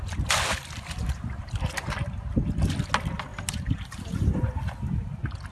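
Muddy water splashing and gushing as a plastic bucket is scooped through a shallow pool and emptied, bailing it out. There are two loud gushes, about half a second in and near the end, over a steady low rumble.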